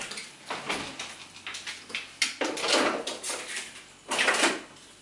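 Refrigerator door opened and things moved about inside it: scattered knocks, rattles and rustles, loudest for about a second starting some two seconds in and again briefly near the end.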